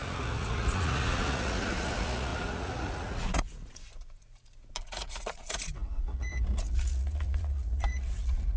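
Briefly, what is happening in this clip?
Keys jangling while someone walks up to a parked car.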